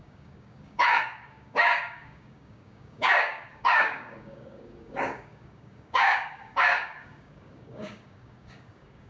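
West Highland white terrier puppy barking in short, sharp, high yaps, mostly in quick pairs, with a few softer barks between them and near the end. This is wary barking at an empty plastic bottle on the floor.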